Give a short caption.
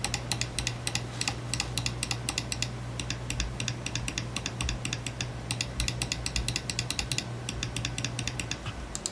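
SteelSeries Rival 650 wireless gaming mouse clicking in rapid runs as its buttons are pressed over and over.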